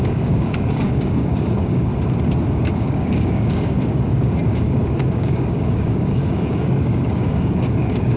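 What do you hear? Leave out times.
Steady cabin roar of an Airbus A340-300 on final approach with its flaps extended, heard from a window seat over the wing: engine and airflow noise, mostly low and even.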